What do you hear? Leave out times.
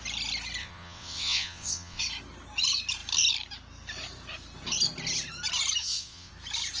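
Lories calling in an aviary.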